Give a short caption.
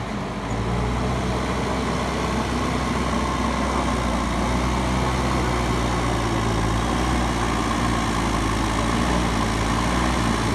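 JCB backhoe loader's diesel engine running steadily under working load, its pitch rising and falling as the throttle changes.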